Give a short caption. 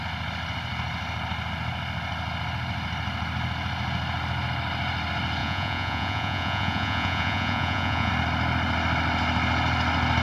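Massey Ferguson 135 tractor engine running steadily at working speed, growing steadily louder as the tractor approaches.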